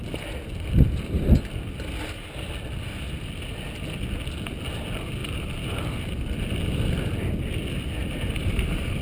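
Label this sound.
mountain bike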